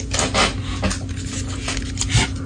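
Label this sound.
card pack wrapper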